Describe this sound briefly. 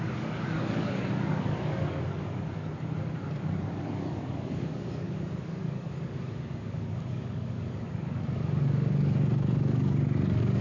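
Road traffic running steadily past, with engine rumble from passing vehicles.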